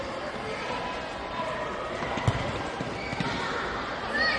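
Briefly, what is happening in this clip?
Futsal ball being kicked and struck on a hard indoor court.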